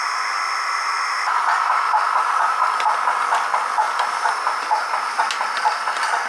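Soundtraxx Tsunami2 sound decoder in an HO scale brass Southern Pacific P-10 4-6-2 model playing steam exhaust chuffs through its small speaker as the locomotive runs, about four chuffs a second, starting about one and a half seconds in. Before that a steady hiss, and scattered light clicks over the chuffing.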